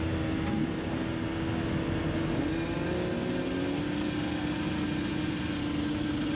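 Several KTM motocross bikes' engines running together on the start line, held at steady revs with one dipping and climbing back about two and a half seconds in, as the riders wait for the start gate to drop.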